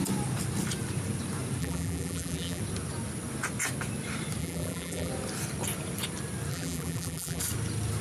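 Close-up eating sounds of a man eating fish by hand: sharp lip smacks and sucking clicks as he works the fish off the bone, one early, then a quick pair about halfway and another pair near the end.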